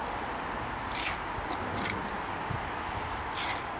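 A narrow-bladed trowel scraping and digging loose soil out of a mole-trap hole, three short scrapes over a steady background hiss.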